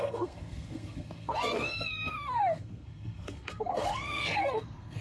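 Kitten giving long meows that rise and then fall in pitch, a fresh one about every two seconds, with a few short clicks between them.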